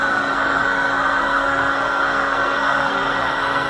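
Wagner heat gun running steadily, its fan blowing a constant rush of hot air with a steady hum underneath.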